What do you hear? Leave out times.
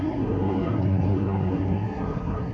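Wheel loader's diesel engine running and revving up and down as it maneuvers.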